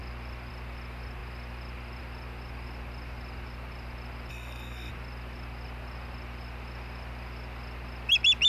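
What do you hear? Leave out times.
Osprey calling in two series of rapid whistled chirps.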